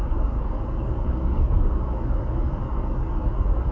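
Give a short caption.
Steady low rumble of road and engine noise inside a car's cabin, cruising at about 58 km/h.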